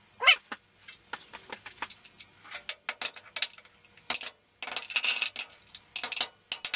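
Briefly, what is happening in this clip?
Workshop handling noises as a wheel weight is fitted to a motorcycle rim: scattered clicks, taps and short scrapes.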